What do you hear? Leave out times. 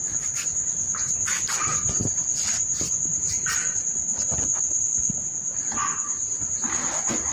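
Steady, high-pitched trill of crickets, unbroken throughout.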